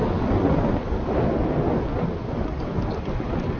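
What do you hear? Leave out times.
Wind buffeting the microphone of a moving bike's action camera: a loud, low rumble that rises and falls in gusts, over the hiss of riding on a wet road.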